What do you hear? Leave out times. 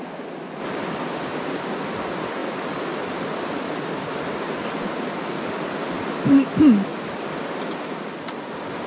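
A mountain stream rushing steadily.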